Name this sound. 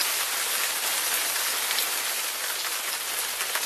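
rain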